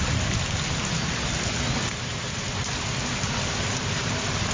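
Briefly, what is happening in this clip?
Heavy rain falling steadily.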